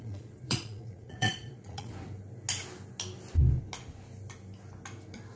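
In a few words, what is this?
cutlery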